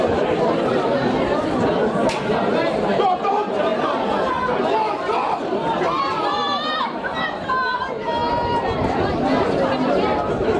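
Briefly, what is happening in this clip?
Crowd of spectators chattering, many voices overlapping at once, a steady hubbub.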